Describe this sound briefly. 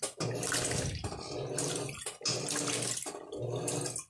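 Electrolux LM08 8 kg top-load washing machine agitating a load of clothes in water.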